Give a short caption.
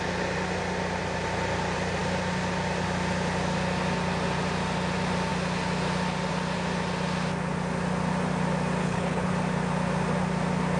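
17 kW Honeywell standby generator starting cold at −24 °C, with its block heater and battery blanket in use.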